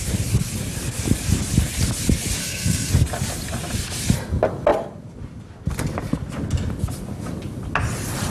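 Chalkboard being wiped with a duster: a steady scratchy rubbing in quick strokes that stops about four and a half seconds in. A few sharp knocks and taps follow, the loudest about five seconds in.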